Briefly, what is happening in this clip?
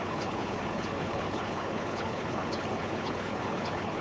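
Steady rushing outdoor noise.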